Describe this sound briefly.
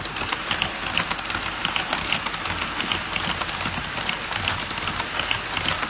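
HO-scale model trains rolling across a model truss bridge on KATO Unitrack.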